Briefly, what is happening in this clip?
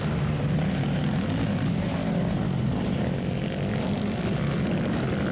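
Motocross bikes' engines running loud on the track, revving as riders pass one after another, the pitch rising and falling.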